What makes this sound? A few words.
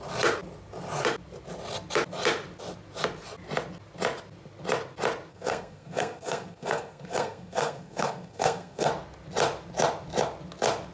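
knife chopping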